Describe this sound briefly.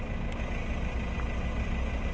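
Car engine idling steadily with a low hum.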